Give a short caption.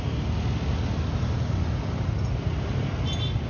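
Motorcycle traffic: many small motorbike engines running as a crowd of riders moves off across the railway crossing, a steady low engine-and-road noise.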